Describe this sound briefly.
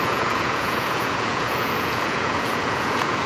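Street noise.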